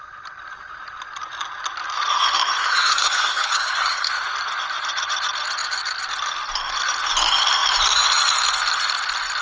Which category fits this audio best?
Sound effects > Other